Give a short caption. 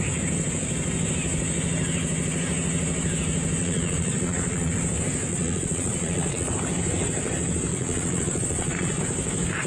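A steady, high-pitched insect chorus over a low idling engine hum, with a few short bird chirps.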